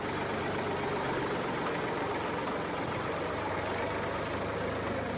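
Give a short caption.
Vehicle sounds laid over the picture.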